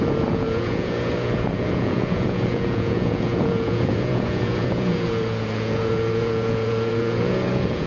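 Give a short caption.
Motorboat engine running steadily, its pitch shifting slightly a few times, with wind on the microphone.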